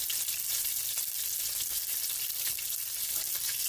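Pork steak frying in canola oil in a stainless steel pan: a steady sizzle with small scattered crackles.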